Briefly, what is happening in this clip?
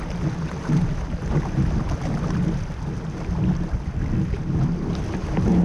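Wind buffeting the microphone over the rush of water along the hull of a small sailboat under way: a continuous low noise that swells and eases without pause.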